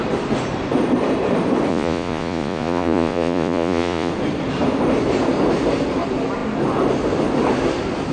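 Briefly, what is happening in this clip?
JR West 117 series electric train moving slowly along a station platform: a steady rumble with repeated wheel clatter.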